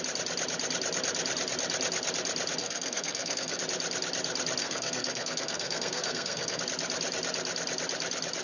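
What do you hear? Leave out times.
Feiyue multi-needle embroidery machine stitching at speed: a steady, fast, even needle clatter that runs on without a break.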